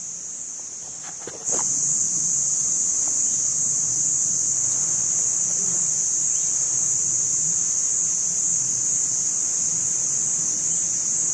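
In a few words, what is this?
insects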